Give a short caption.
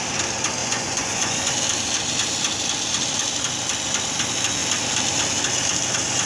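Snack food extruder machine running steadily: a continuous mechanical whine with a fast, even ticking.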